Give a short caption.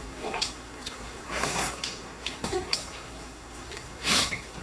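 Close-up eating sounds: wet slurping of noodles and sauce from a bowl and chewing of braised chicken, in short irregular bursts with brief pauses between.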